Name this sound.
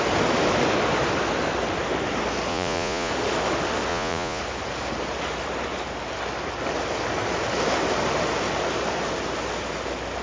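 ocean waves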